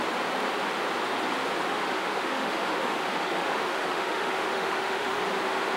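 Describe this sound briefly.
A steady, even hiss with a couple of brief soft knocks.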